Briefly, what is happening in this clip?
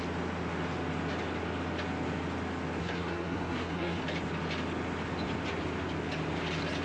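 Tractor engine running steadily while towing a J&M gravity wagon over gravel, with the wagon's steel box and running gear rattling and clanking the whole way.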